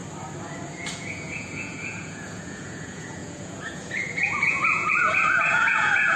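A bird calling in a series of short repeated notes, faint about a second in and loud over the last three seconds, over steady background cricket chirring.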